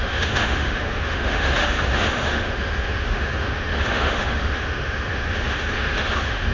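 Hurricane wind and heavy rain heard from indoors through closed, double-thick hurricane windows: a steady, muffled rush with a deep low rumble underneath.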